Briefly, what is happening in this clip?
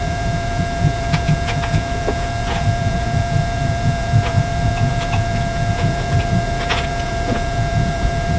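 A steady electrical whine and hum over a constant hiss, with faint scattered taps and low rumbles.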